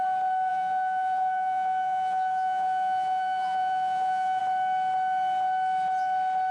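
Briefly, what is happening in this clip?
Railway level-crossing warning sounder giving one steady, unbroken tone, the alarm that runs while a train is passing the crossing.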